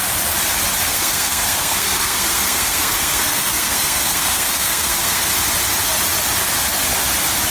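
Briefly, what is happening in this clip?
Water-dance fountain with many jets spraying and splashing back into its basin: a steady, unbroken rush of falling water.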